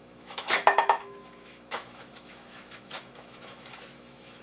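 A metal spoon clinking against a stainless steel mixing bowl as flour is spooned in. A quick run of clinks about a second in ends in a short metallic ring, followed by a single clink a second later and a few faint taps.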